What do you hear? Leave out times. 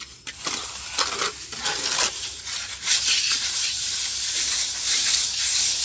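Hand float rubbing over wet cement render on a wall. It starts as separate short scraping strokes.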